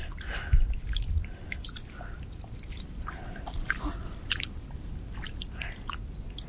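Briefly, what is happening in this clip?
Hands groping in shallow water and mud at the water's edge: an irregular scatter of small splashes, drips and squelches.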